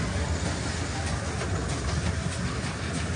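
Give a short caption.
Beyer-Garratt 6029, an AD60-class articulated steam locomotive, passing close with its train of carriages.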